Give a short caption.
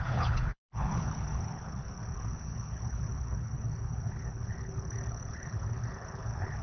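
Wind buffeting the microphone.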